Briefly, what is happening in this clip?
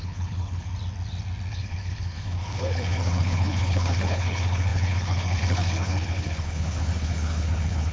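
Combine harvester running, a steady deep engine drone.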